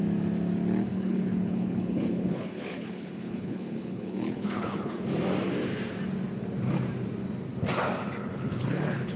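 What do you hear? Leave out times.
ATV and side-by-side engines revving hard through mud, the pitch rising and falling again and again as the throttle is worked.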